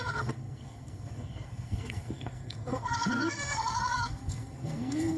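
Goat kids bleating: a short, high, quavering bleat right at the start and a longer, louder quavering bleat from about two and a half to four seconds in, with a lower call near the end.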